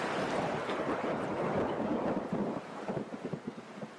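Heavy rain pouring down in a loud, dense hiss that eases somewhat about two and a half seconds in.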